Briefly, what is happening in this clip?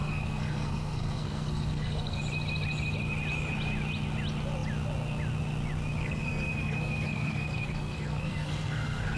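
Strutting wild turkey gobblers.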